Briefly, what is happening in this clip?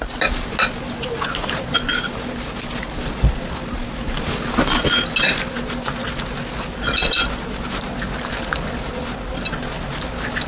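Basting brush clinking and scraping against glass bowls as it is dipped in sauce and drawn over the meat.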